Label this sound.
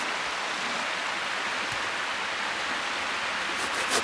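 hand saw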